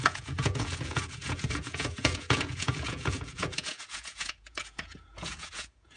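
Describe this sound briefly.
Rapid scratchy rubbing and clicking as plastic Dyson vacuum cyclone parts are scrubbed and handled.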